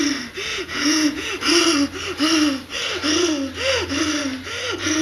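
A woman gasping and moaning in quick, regular breaths, each a short voiced 'ah' rising and falling in pitch. This is the laboured breathing of someone in the pain and distress of drug withdrawal.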